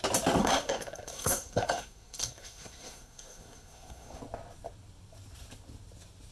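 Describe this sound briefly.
Paper envelope being handled and folded: crackly rustling of the paper.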